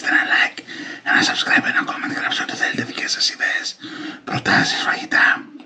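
Only speech: a man talking in a soft voice, with brief pauses.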